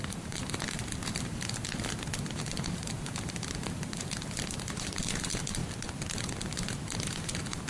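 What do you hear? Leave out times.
Wood fire burning in a fireplace.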